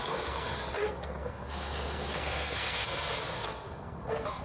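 Breath blown into rubber party balloons to inflate them by mouth: a long hissing exhale through the middle, with a short sharp sound about a second in.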